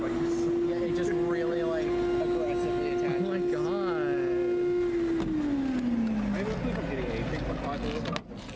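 Ice cream vending machine's vacuum pump humming at one steady pitch while the suction arm picks a cup, then winding down in pitch about five and a half seconds in as it shuts off.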